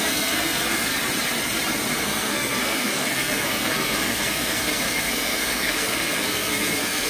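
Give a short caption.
Rotary carpet-extraction tool running steadily on the carpet, its spinning head and the vacuum suction through its hoses making a constant mechanical hiss and hum.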